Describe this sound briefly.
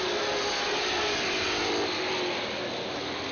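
A pack of Sportsman stock cars racing on a short track, many engines running together as one loud, steady roar with a wavering engine pitch.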